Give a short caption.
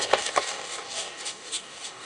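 Sugar sprinkles rattling in a small shaker bottle, shaken in quick, irregular rattles. A metal spoon scrapes and clinks on the plastic high-chair tray.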